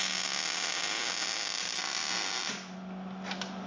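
MIG welder laying a tack weld: the arc gives a steady crackling sizzle for about two and a half seconds and then stops suddenly, followed by a couple of faint clicks.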